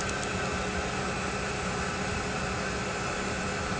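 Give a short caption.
Cabin noise of a CRJ regional jet taxiing: its jet engines at low thrust and the cabin air system making an even rush with several steady hums and tones.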